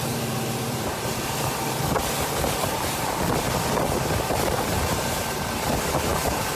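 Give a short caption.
Motorboat engine running steadily under way, with wind buffeting the microphone and water rushing past the hull.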